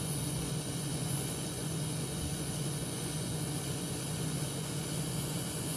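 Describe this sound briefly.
Handheld torch flame hissing steadily as it heats a copper water-pipe joint to solder on a coupling.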